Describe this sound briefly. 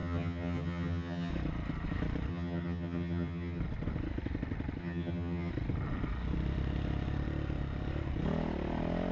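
Honda CRF250R's single-cylinder four-stroke engine running under way on a dirt trail.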